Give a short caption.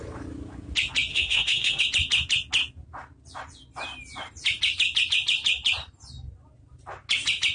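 Caged kapas tembak (olive-winged bulbul) singing its rapid-fire trill.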